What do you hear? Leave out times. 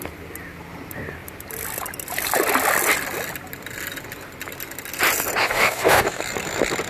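Water splashing and swirling as a hooked sturgeon rolls near the surface, in uneven surges.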